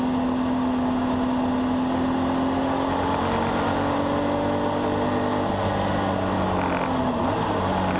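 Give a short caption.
A Porsche 964's air-cooled flat-six engine heard from inside the stripped race car's cabin, running hard at a steady pitch. Further on it falls away and climbs again through corners.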